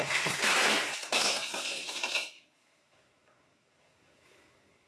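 Sudden crash and clatter of a jigsaw puzzle and small objects swept off a coffee table, many pieces knocking and rattling together for about two and a half seconds.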